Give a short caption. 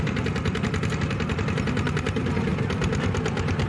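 Single-cylinder diesel engines of two-wheel walking tractors running under load as they pull rice-laden trailers, with a rapid, even beat.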